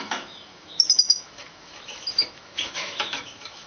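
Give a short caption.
European goldfinches of the brown-pastel major mutation fluttering their wings and hopping on and off perches, with short scattered chirps and call notes.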